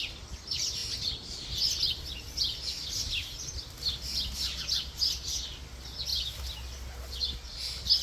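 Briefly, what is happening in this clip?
Many small songbirds chirping and twittering almost without pause, short high notes crowding over one another, over a steady low rumble.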